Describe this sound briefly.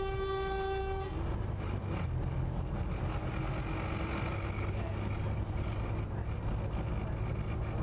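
Steady diesel engine and road noise inside a Scania OmniCity double-decker bus on the move.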